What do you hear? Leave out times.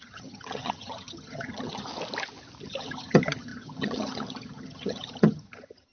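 Kayak paddle strokes: the blades dip and splash in the water.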